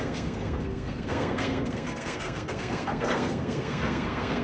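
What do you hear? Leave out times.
A train of 900 mm narrow-gauge KF40 steel hopper wagons rolling past at close range, the wheels clattering over the rail joints.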